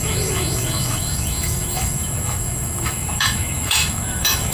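A spoon clinks against a ceramic plate three times in the second half. Behind it runs a steady high drone of crickets, with faint chirps near the start.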